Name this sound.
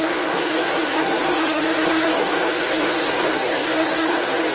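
clutch actuator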